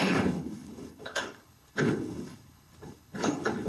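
Metal clicks and knocks from the flywheel of a vintage Ski-Doo Rotax engine as it is seated on the crankshaft and turned by hand. A sharp clack comes at the start, then scattered lighter clicks, with a few close together near the end.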